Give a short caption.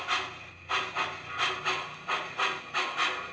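Sound system of an MTH HO-scale Union Pacific Big Boy model steam locomotive (DCS sound) playing a steady steam hiss.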